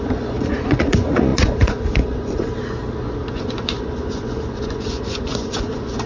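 Handling noise: a cluster of sharp clicks and knocks between about a half and two seconds in, then a few fainter ticks, over a low steady hum.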